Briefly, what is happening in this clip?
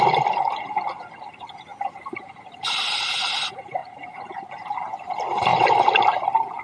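Scuba diver breathing through a regulator underwater: a short hiss on each inhale alternates with a burst of bubbling on each exhale, about five slow breaths.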